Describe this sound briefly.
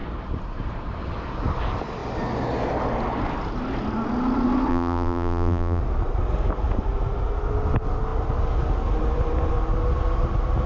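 Super73 RX electric bike accelerating.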